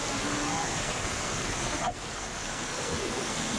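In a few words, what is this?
waterfall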